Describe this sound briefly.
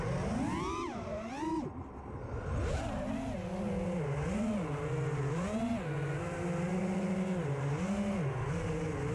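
FPV quadcopter's brushless motors whining, heard from its onboard camera.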